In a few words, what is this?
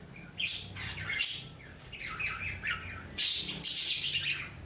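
budgerigar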